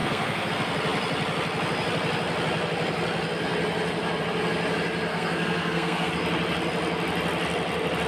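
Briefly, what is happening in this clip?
Multi-cylinder diesel engine running steadily and loudly, with a rapid, even firing beat, on a twin-engine setup belted by V-belts to a single propeller shaft.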